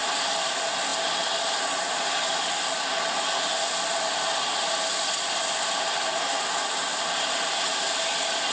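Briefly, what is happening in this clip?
Steam locomotive letting off steam in a loud, steady hiss that does not let up.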